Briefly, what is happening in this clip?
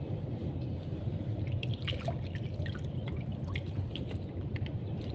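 Water drops falling into still water under a concrete culvert.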